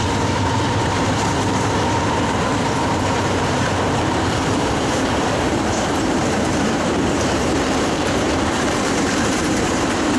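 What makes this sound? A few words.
freight train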